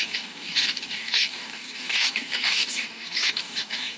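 Thin paper napkin layers crinkling and rustling as they are peeled apart and pulled up by hand, in several short, irregular rustles.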